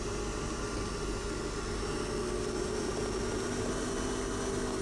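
Electric stand mixer running steadily at speed, its beater whipping a creamed batter with the eggs beaten in.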